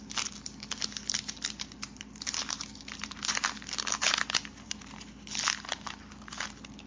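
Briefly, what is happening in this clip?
Crinkly wrapper of a Garbage Pail Kids sticker-card pack being handled and torn open by hand, with irregular crackles and rips, thickest in several clusters.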